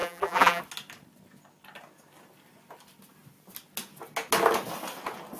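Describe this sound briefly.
Hard plastic pieces of a dog's puzzle board.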